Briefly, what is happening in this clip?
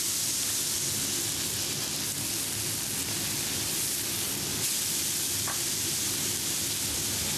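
Smashed beef burger patties sizzling steadily on a flat-top griddle, a continuous frying hiss, with a steady low hum underneath.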